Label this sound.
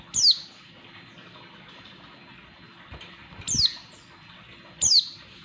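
white-eye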